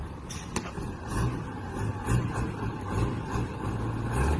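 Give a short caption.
Mitsubishi Fuso Forward truck's 6D17 inline-six diesel engine running.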